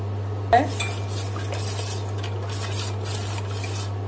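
A metal spoon stirring salt into hot water in a steel pot. It clinks once against the pot less than a second in, then scrapes and swirls against the bottom and sides for about three seconds.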